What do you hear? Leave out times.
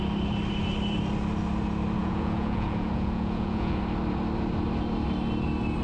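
Steady engine and road noise from a vehicle travelling along a highway in traffic.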